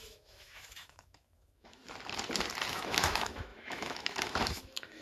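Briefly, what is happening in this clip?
Clear plastic bag crinkling and rustling as it is handled.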